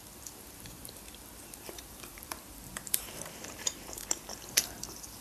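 A person chewing a mouthful of rotisserie chicken wing close to the microphone, with scattered short, sharp mouth clicks.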